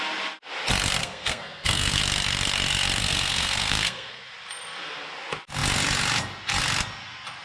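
Impact wrench run in bursts, tightening a stop nut onto a sway bar bracket bolt: two short bursts, one long run of about two seconds, then two more short bursts.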